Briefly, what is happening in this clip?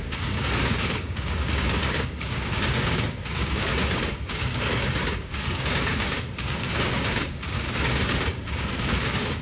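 Freight train of gondolas and hopper cars rolling past close by, its steel wheels clacking on the track in a steady rhythm.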